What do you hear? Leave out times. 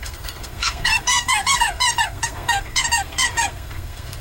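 Dog chewing a plush squeaky duck toy, squeezing out rapid runs of high squeaks in bursts.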